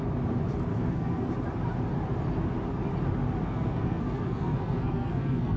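Steady road and engine noise of a car driving along a city street, heard from inside the cabin.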